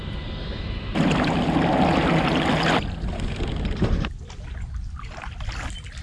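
Kayak moving through shallow water among tule reeds, heard as a two-second rush of noise about half a second in, then lighter crackle and trickle at the hull. A low wind rumble on the microphone sits under it all.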